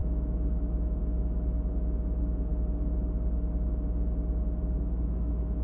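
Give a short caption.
GV-E400 series diesel-electric railcar standing still, its diesel engine and generator idling with a steady hum of several held tones.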